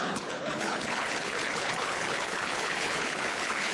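Large theatre audience applauding: many hands clapping in a dense, steady patter.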